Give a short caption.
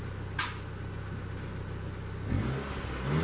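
Exhaust note of a Mitsubishi 4G18 1.6-litre four-cylinder engine heard at the tailpipe: idling steadily.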